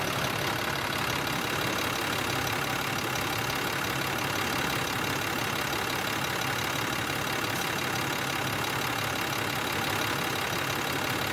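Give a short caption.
International DT466 7.6-litre inline-six diesel engine of a 2002 International 4900 dump truck idling steadily.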